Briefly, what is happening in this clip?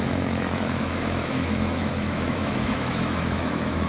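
A pack of quarter midget race cars with small Honda four-stroke engines running at speed around the oval, their engines blending into one loud, steady drone.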